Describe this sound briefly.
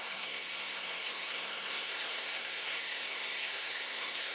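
A few light clicks.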